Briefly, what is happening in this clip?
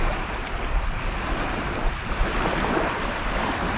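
Wind buffeting the microphone over small waves lapping in shallow seawater, a steady even rush with a low rumble.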